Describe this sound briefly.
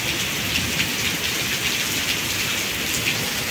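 Heavy rain pouring down in a steady downpour.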